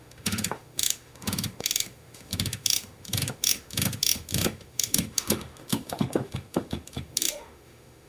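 1971 Hermes typewriter mechanism clicking and ratcheting in a quick, uneven series of clacks for about seven seconds, then two more clicks near the end, as its levers and keys are worked. The carriage is stuck and does not move on the carriage return lever or backspace.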